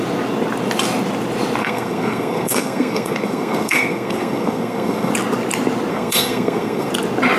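A person chewing a custard-filled chocolate éclair with the mouth close to the microphone: soft wet chewing broken by scattered sharp mouth smacks and clicks, about eight of them at uneven intervals.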